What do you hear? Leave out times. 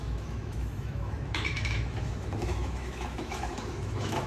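Steel spoon and bowl clinking and scraping against a steel pan while sugar is stirred into thick mango puree.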